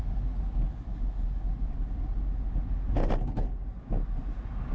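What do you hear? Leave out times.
Steady low wind rumble buffeting the microphone of a camera on a moving bicycle, with road noise from the tyres on pavement.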